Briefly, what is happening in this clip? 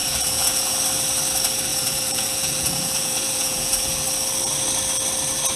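Steady electrical hum with a constant mid-pitched tone and a faint high whine: room tone with no distinct event.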